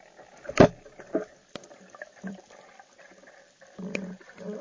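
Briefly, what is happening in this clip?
Underwater sloshing and bubbling as a speargun's shooting line is hauled in by hand, broken by several sharp knocks.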